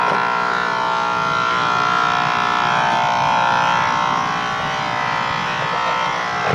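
Corded electric pet clippers running with a steady buzz while shaving a dog's belly fur. A couple of short knocks sound near the end.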